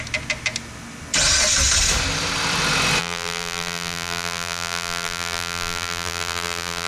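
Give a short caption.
Dodge Journey's engine being started: a few clicks.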